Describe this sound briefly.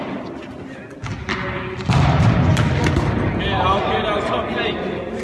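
Voices echoing in a large sports hall, broken by sudden thuds of a cricket ball bouncing on the hard floor and being caught.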